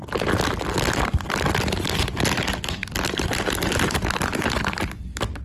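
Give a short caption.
Plastic Haribo gummy-worm bag crinkling as it is handled and emptied of its gummy worms.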